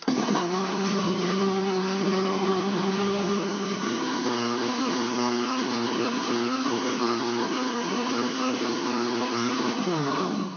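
Ninja countertop blender blending eggs and butter mayo into a liquid batter. The motor spins up just after the start, holds a steady whine, and winds down and stops near the end.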